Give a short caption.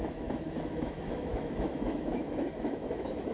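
Freight cars rolling past at close range: tank cars and covered hoppers making a loud, steady rumble of steel wheels on rail.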